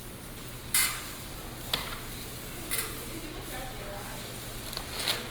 Taoyuan Station, 桃園市 Taiwan - At the station platform
At the station platform, Station broadcast message sound, Luggage, lunar New Year, birds sound
Binaural recordings, Sony PCM D100+ Soundman OKM II